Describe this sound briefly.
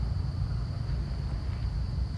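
Outdoor forest ambience: a steady high-pitched insect drone over a low rumble of wind on the microphone.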